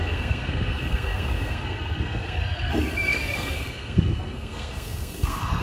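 Tokyo Metro 8000 series subway train braking to a stop at the platform. Its running rumble eases as it slows, with a brief high wheel squeal about two and a half seconds in.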